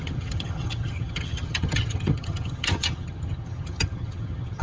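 Carbon-fibre centre console trim being handled and pressed into place by hand: scattered light clicks and taps of the trim against the console, the loudest a sharp double click about three seconds in, over a steady low hum.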